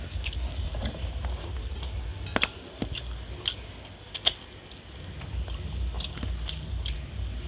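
Soft mouth sounds of someone eating rice and curry by hand: faint chewing with scattered small wet clicks.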